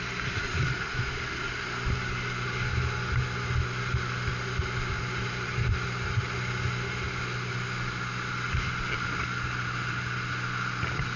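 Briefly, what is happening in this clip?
Small aircraft's engine and propeller droning steadily, heard from inside the cabin.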